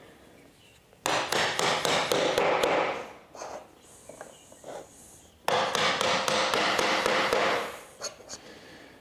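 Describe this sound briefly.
A mallet knocking wooden uprights down into the triangle connectors of a shelf section.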